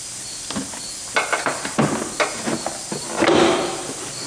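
Plastic airbox and intake tube of a 2012 Chevrolet Camaro SS being pulled loose by hand: a string of sharp plastic clicks and knocks, with one louder knock and a short scrape about three and a half seconds in.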